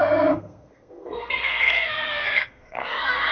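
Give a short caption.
Domestic pig grunting and squealing.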